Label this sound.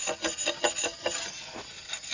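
machete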